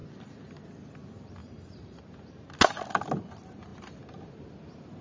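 Toy dart blaster fired at paper cups: one sharp snap, then a few light knocks as the foam dart hits the cups and they tip over.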